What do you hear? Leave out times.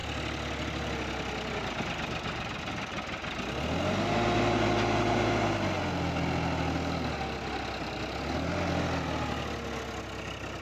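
Sonalika DI-50 RX tractor's diesel engine running steadily.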